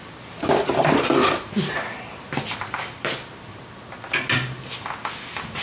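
Metal tire tool clinking and clattering against the wheel and the tire changer while wooden blocks are worked in between tire and rim. A dense burst of clatter comes about half a second in, then single sharper knocks follow every second or so.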